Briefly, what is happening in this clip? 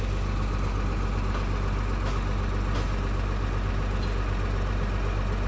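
Mercedes-Benz OH1521 bus's rear-mounted intercooled diesel engine idling steadily with a deep, even note, sounding fierce.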